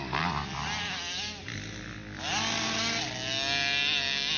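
Motocross dirt bike engines revving, the pitch swinging up and down, then climbing about halfway through to a held high rev.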